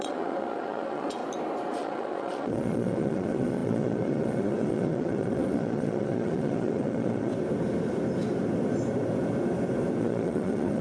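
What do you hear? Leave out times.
Hammer striking hot leaf-spring steel on an anvil in runs of quick, ringing blows, over the steady rush of a gas forge.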